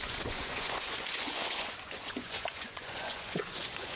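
Creek water sloshing and splashing, with a few short knocks.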